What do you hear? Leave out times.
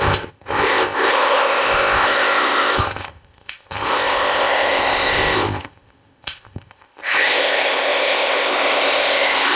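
Bosch GBH 36 VF-LI Plus 36 V cordless SDS rotary hammer test-run in about six short trigger bursts, its motor whining steadily at speed and winding down after each. The repaired gearing now drives it again.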